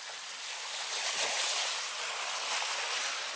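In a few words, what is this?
waves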